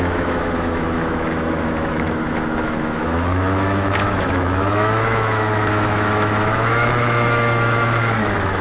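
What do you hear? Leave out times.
Honda Gyro Canopy scooter engine through a Moto Repair Galuze II eco muffler, heard from the rider's seat while riding. The engine pitch rises and falls as it accelerates and eases off.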